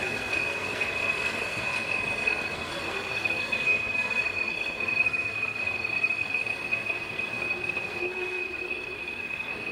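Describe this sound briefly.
Loaded coal hopper cars rolling through a curve with a steady high-pitched wheel-flange squeal over the rumble of the wheels.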